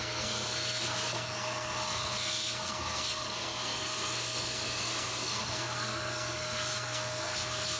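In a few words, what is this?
vacuum cleaner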